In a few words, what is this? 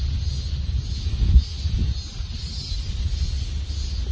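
cicadas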